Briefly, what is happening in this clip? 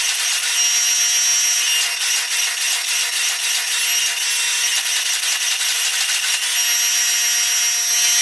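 Hydraulic forging press running: a steady mechanical whine and hiss from its pump.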